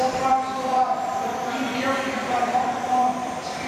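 Several 1/10-scale electric RC touring cars racing on a carpet track, their motors and gears making overlapping whines that shift up and down in pitch as the cars speed up and slow through the corners.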